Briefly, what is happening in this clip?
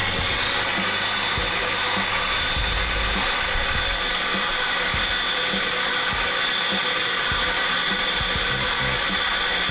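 Tabletop vacuum emulsifying mixer running under vacuum, its homomixer spinning at about 10,700 rpm beside a slow-turning agitator. It makes a steady high whine with irregular light clicking underneath.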